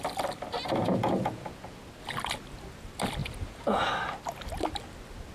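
Water splashing in irregular bursts as a small tarpon thrashes in a landing net held against the side of the boat, with a sharp knock about three seconds in.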